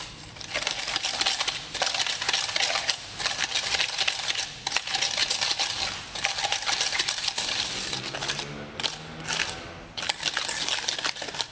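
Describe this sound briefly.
Wire balloon whisk beating butter and palm sugar by hand in a stainless steel bowl: a fast, continuous run of clicking and scraping as the wires strike and drag against the metal, creaming the mixture.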